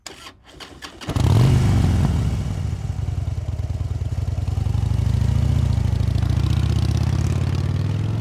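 Motorcycle engine starting: a few clicks, then the engine catches about one and a half seconds in with a rev that falls away, and settles into a steady idle that eases off near the end.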